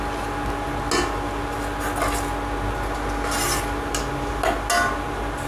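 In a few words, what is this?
ladle stirring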